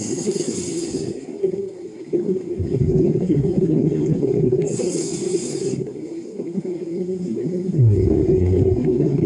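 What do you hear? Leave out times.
Scuba diver breathing through a regulator, heard underwater.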